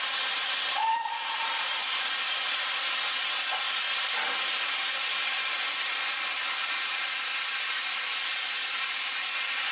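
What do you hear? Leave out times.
Steam locomotives hissing steadily as steam escapes around them.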